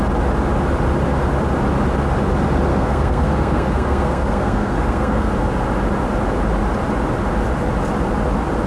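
A car being driven: a steady low rumble of engine and tyre noise, with no change in pace or pitch.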